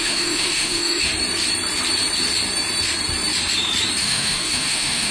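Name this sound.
RC toy motor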